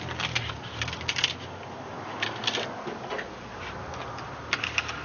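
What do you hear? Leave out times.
Self-adhered window flashing tape crackling as its backing is peeled and the tape is pressed onto the window edge: irregular clusters of quick clicks, like typing, in several spells.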